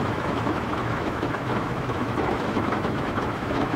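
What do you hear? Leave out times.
Steady rain falling, a soft even hiss dotted with the faint patter of single drops.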